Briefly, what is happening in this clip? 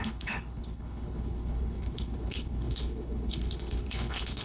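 Mustard seeds crackling and popping in hot olive oil in a wok, a tempering step.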